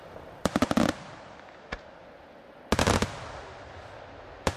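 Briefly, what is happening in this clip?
Aerial firework shells bursting overhead.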